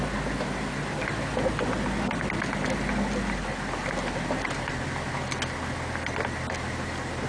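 Scattered light clicks and ticks at an uneven pace over a faint steady hiss, heard inside a truck cab creeping over a rutted, muddy trail.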